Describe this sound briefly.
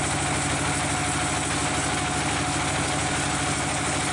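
Sawmill band saw running as its blade rips lengthwise through a large hardwood log: a loud, steady machine sound that does not change in level.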